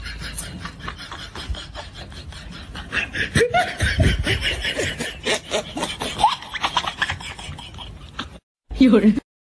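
Steel shovels scraping and scooping through a wet concrete mix of cement and gravel on a concrete slab, in quick repeated strokes, as it is mixed by hand. People's voices and laughter join in from about three and a half seconds in, and the sound cuts off near the end.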